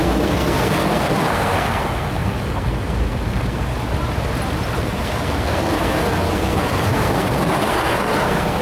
淡水海關碼頭, New Taipei City - Sound wave
At the quayside, Sound wave, The sound of the river
Zoom H2n MS+XY